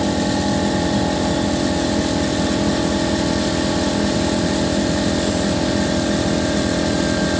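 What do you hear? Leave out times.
Truck-mounted crane's engine running steadily.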